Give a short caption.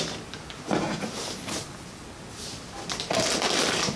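Clear plastic packaging bags crinkling and rustling in irregular bursts as wrapped microphone parts are handled in a cardboard box with foam inserts.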